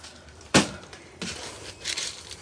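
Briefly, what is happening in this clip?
Handling noise: rustling of plastic with a few sharp knocks.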